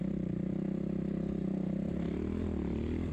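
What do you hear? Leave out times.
250 cc enduro motorcycle engine running under load through snow, revs rising and falling.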